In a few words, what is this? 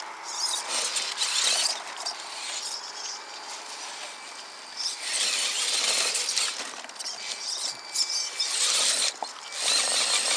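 RC car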